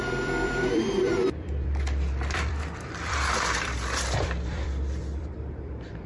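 An Ender-3 3D printer's stepper motors whine briefly, their pitch shifting as the head moves. Then a plastic bag rustles as 3D-printed PLA mechanical-iris parts are tipped out onto a table with a few light clicks, over a low hum.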